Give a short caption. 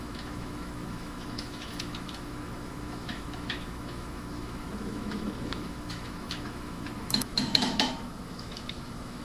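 Torque wrench ratcheting on the front brake caliper bolts as they are tightened to 70 foot-pounds: several short bursts of light metallic clicks and tool clinks over a faint steady hum.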